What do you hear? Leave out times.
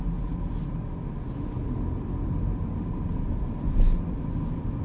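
Mini Clubman heard from inside the cabin while driving.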